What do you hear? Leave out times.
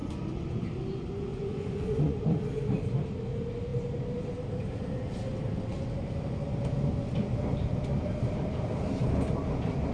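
Siemens C651 train's GTO-VVVF traction motors whining as the train accelerates away from a station, heard from inside the carriage.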